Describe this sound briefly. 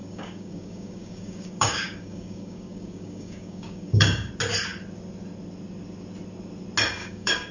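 A spoon knocking and clinking against a food processor bowl and a plate while ground falafel mixture is scooped out: irregular sharp taps.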